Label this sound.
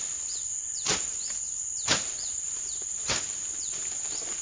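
machete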